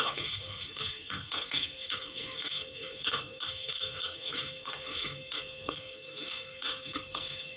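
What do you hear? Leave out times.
Steel spoon stirring chopped vegetables and sauce in a plastic bowl: quick clicks and scrapes of the spoon against the bowl.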